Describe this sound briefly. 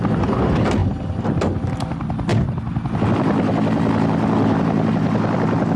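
Light helicopter's rotor chopping steadily as it lifts off.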